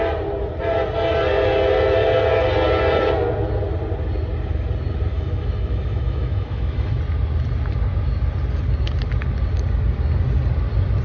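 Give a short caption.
Approaching CSX freight locomotive's air horn sounding for a grade crossing.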